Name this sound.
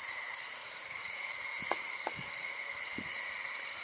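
cricket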